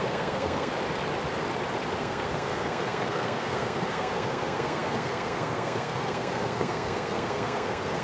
種瓜坑, 成功里, 埔里鎮 - Rivers and stone
Brook, In the river, stream
Zoom H2n MS+XY